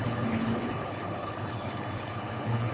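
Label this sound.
machinery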